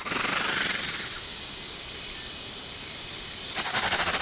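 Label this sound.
sound effects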